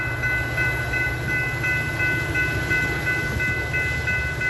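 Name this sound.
crossing bell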